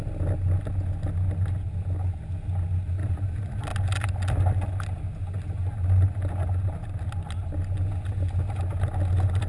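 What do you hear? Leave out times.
Sportfishing boat's engines running with a steady low drone, with a few short knocks.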